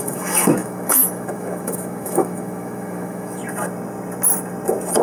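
Hands handling die-cutting plates, a metal die and paper on a wooden table: a scatter of short clicks, taps and light rustles with quiet between them.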